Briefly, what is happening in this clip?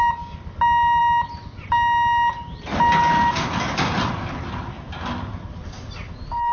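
Motorbikes and e-rickshaws running through a railway level crossing.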